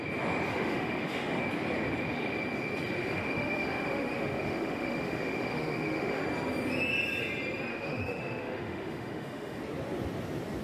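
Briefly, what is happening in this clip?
81-760/761 Oka metro train pulling into the station and stopping, its running noise echoing under the vaulted platform.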